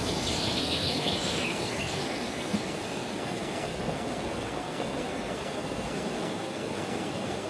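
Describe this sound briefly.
Fast glacial meltwater river rushing over gravel, a steady wash of water noise.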